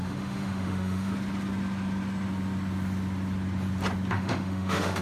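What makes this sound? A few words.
excavator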